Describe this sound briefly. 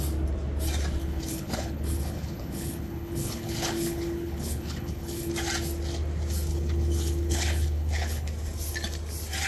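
Scattered light clicks and clinks over a low steady hum.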